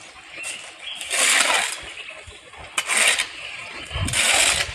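A steel shovel scraping through and turning damp sawdust compost mixed with wheat bran and quicklime on a concrete floor: three scraping strokes, each under a second long.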